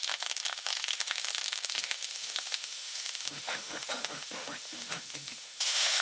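Spices crackling and sizzling in hot oil in a wok over a wood fire. About five and a half seconds in, chopped onion is tipped into the oil and the sizzle jumps at once to a much louder, steady hiss.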